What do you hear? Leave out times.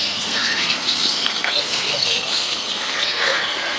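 Many small birds chirping busily in rapid repeated sweeps, with a few sharp knocks.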